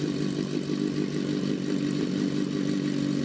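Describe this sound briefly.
BMW S1000RR's inline-four engine idling steadily through an Akrapovic exhaust, just after start-up.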